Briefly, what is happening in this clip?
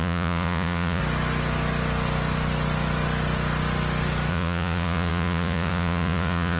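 Gas pressure washer engine starting.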